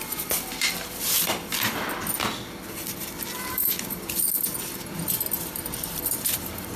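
Hands handling a plastic plate of chapatis, with a few sharp clicks and knocks in the first couple of seconds, then light jingling of bangles and soft crackle as the chapatis are torn into small pieces.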